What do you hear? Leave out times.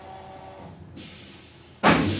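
CNC machining center's automatic tool change.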